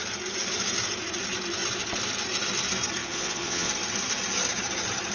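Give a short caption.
Metal Merkur construction-set model of a single engine cylinder running, its crankshaft, camshaft, pushrods and rocker arms clattering and rattling steadily.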